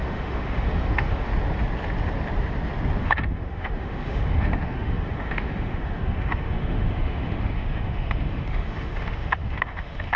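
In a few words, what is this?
wind noise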